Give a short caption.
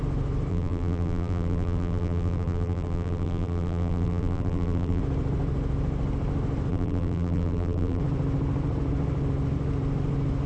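Helicopter in flight: a steady, unchanging engine and rotor drone with a constant hum.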